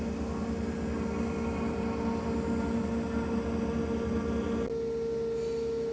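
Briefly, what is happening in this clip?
CNC mill spindle running a 1/4-inch carbide end mill through the 3D finishing pass on a mahogany pattern: a steady high whine over a constant machine hum.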